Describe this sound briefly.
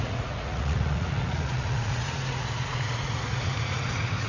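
Cars on a snow-covered, icy road: engines running and revving as they struggle for grip.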